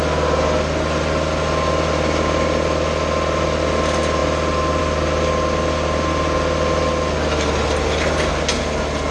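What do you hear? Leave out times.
Branson 4520 compact tractor's diesel engine running steadily while the tractor drags a rear box blade through dirt.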